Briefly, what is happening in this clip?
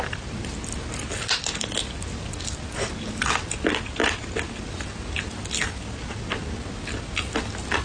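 Crunching and chewing of crispy breaded fried chicken.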